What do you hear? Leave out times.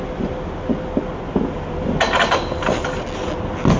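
Snowboard hitting a metal scaffolding pipe rail.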